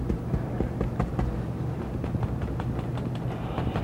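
Bristle paint brush tapped lightly and repeatedly against an oil-painted canvas, a quick, uneven run of soft taps several times a second, laying on soft grass highlights.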